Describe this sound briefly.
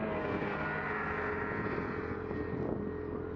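Snowmobile engine running under way, its revs wavering up and down.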